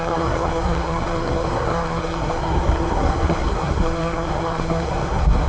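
Strong wind buffeting the microphone in an uneven low rumble, over a steady faint hum. A brief bump comes about five and a half seconds in.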